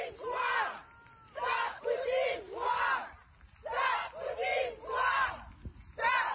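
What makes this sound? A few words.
crowd chanting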